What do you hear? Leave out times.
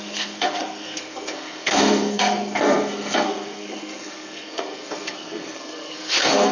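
A pry bar levering and scraping at the door edge of a Modul-Safe metal safety locker: a run of irregular metal clanks, knocks and scrapes, with a few heavy strikes that ring out, as a break-in attempt fails to force the locked door.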